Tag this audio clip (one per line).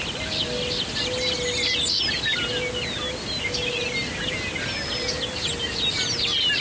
ambience
birds
country
doves
morning
peaceful